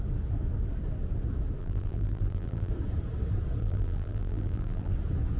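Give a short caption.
Steady low rumble of a large airport terminal hall.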